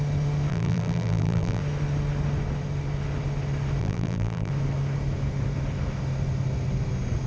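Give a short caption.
Motorcycle engine running at a steady cruise under wind and road noise.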